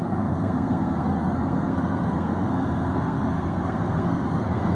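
Steady low engine hum, like an idling motor, with a faint constant low tone and no distinct events.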